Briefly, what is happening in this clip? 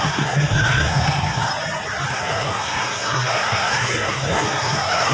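Motor scooter engines running at low speed and rising and falling as the scooters are ridden slowly, mixed with people talking in the background.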